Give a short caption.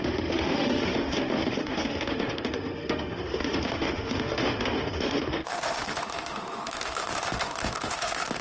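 Many marbles rolling and clattering down a wooden marble-run track in a dense rattle of clicks.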